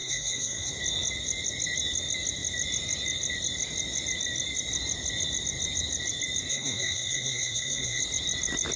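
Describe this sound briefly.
Nighttime chorus of calling animals: a dense, steady high trilling in several layered pitches, with a few faint knocks.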